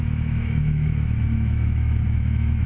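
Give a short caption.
Motorcycle engine running at a steady road speed, heard from a camera mounted on the bike.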